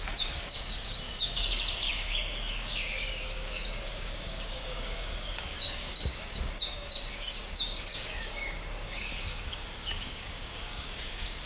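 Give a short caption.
Songbirds singing.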